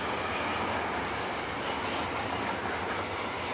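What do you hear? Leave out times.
Container freight train passing close by behind a class 187 Traxx 3 electric locomotive: the steady rolling noise of the wagons' wheels on the rails.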